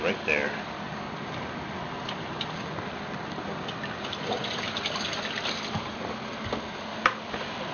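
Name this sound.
machine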